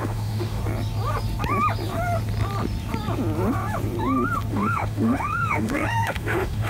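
Five-day-old Labrador retriever puppies squeaking and whimpering as they nurse: a run of short, high calls that rise and fall in pitch, starting about a second in and coming thick and fast near the middle. A faint steady low hum runs underneath.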